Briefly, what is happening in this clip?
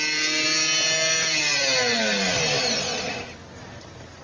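Washing machine's electric drive motor, torn loose and lying on the ground, running free with a steady whine that creeps slightly up in pitch.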